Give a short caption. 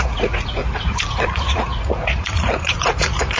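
Close-up chewing of a mukbang mouthful of crunchy jellyfish and beef-tripe salad.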